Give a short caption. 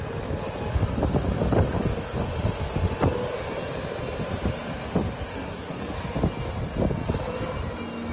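Bobcat compact track loader's diesel engine running as the machine drives and works dirt, with a steady mechanical whine under it. Loud, irregular rushes of noise break in repeatedly.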